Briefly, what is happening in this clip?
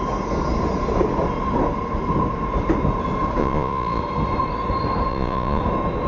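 MBTA Red Line subway train rolling slowly into and along a station platform. Its wheels and running gear rumble and click over the track under a steady high-pitched squeal.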